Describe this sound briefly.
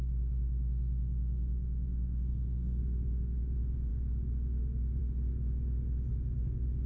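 Koumi Line diesel railcar's engine running, a steady loud low hum with no change in speed.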